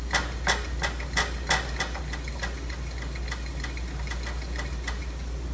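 Hamster moving about in its wire-and-plastic Critter Trail cage: a run of light, irregular clicks, quick at first and thinning out, stopping about a second before the end.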